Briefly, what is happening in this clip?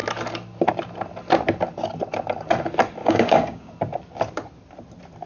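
Plastic clicks, knocks and rattles from hand-refitting the condenser dryer's water-level float assembly into its plastic base housing, coming in irregular clusters.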